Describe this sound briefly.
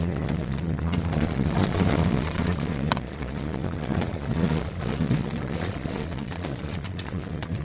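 Wind and road noise inside a moving vehicle: a steady low noise with many small rattles and knocks through it.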